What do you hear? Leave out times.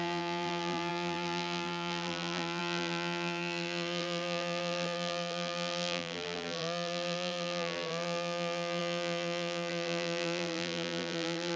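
Echo SRM-266T string trimmer's small two-stroke engine running on its new carburettor, held steadily at high speed.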